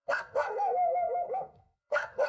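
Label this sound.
dog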